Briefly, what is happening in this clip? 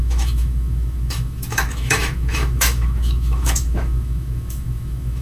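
Scattered light clicks and taps of small screws and a hand screwdriver on the projector's metal main-board shield as screws are picked from a plastic tray and driven in.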